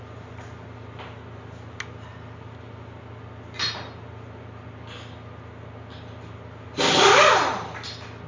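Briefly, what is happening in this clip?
A 2012 Hyundai minivan engine idling with a steady low hum. Over it come about a dozen short bursts of rushing air, often in pairs, as the throttle is blipped and air is drawn through the uncovered throttle body.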